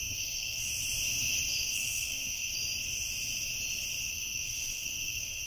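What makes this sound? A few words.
cricket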